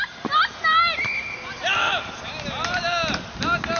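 Children's high-pitched voices shouting and calling out during a football game, several short calls one after another. A sharp thump sounds right at the start.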